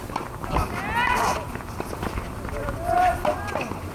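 Outdoor tennis court sounds: scattered sharp knocks of tennis balls off rackets and the hard court, with players' voices calling out about a second in and again near the end.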